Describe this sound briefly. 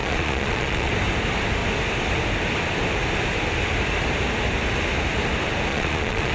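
Fountain water falling and splashing steadily into its pool, a constant rushing splash.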